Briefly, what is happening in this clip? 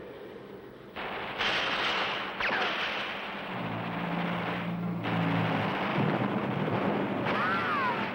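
A battle soundtrack of gunfire and explosions, several of them preceded by the falling whistle of incoming shells.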